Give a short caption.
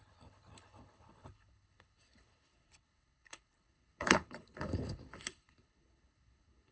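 Sharpie fine-point marker scratching across a paper sticker in quick colouring strokes.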